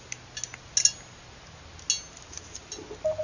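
A few faint, short clicks and ticks of a ratcheting crimper and a metal ring terminal being handled as the wires are fitted into the crimper's jaws.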